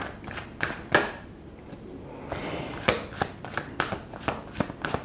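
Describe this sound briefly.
A deck of oracle cards being handled.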